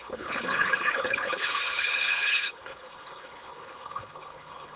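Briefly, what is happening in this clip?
Scuba diver breathing through an open-circuit regulator, heard through an underwater camera housing.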